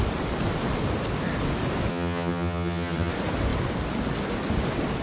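Steady rush of turbulent whitewater around a kayak running a river rapid, with wind buffeting the microphone.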